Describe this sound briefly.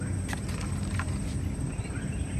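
A few light clicks from hands handling a plastic Kodak M35 film camera and its wrist strap, over a low steady hum.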